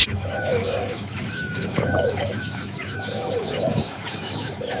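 Finches chirping in a group: fast high twittering with short repeated notes, and lower curved calls coming about once a second.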